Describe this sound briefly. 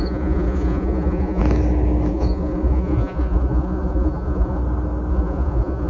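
Steady low outdoor hum with a constant droning tone, the kind of background rumble of a city at night, with a few faint high chirps.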